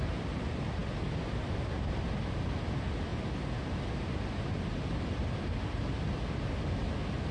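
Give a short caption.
Snoqualmie Falls, a 268-foot waterfall, pouring steadily: a constant, loud rushing of falling water.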